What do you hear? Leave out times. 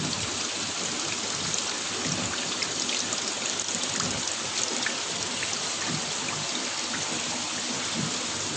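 Decorative Buddha-statue water fountain running: water falling steadily with small splashes.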